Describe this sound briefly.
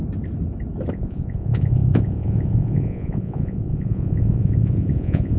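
Car driving along a road, heard from inside the cabin: a steady low rumble of engine and tyre noise, with the engine tone shifting as the car changes speed.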